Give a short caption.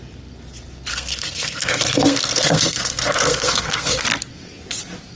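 Chocolate-cigar packaging, foil wrappers and a clear plastic case, crinkling as it is handled.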